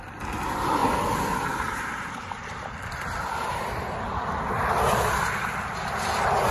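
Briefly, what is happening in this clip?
Road traffic passing: cars and a pickup truck driving over the railroad crossing close by, with tyre and engine noise swelling as each one goes past. There is some wind on the microphone.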